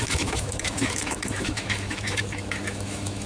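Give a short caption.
Black plastic spiral cable wrap being twisted by hand around a servo extension cable and over its connector: a run of small, irregular plastic clicks and rustles.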